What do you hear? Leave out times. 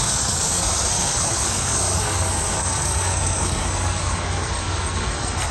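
Steady high-pitched chorus of insects from the trees and grass, over a continuous low rumble.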